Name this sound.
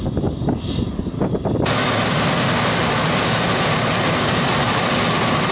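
tractor engine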